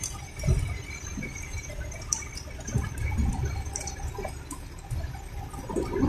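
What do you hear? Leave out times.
Inside a car's cabin, rain and wet-road noise run on as a steady wash over a low rumble, while the windscreen wipers sweep back and forth.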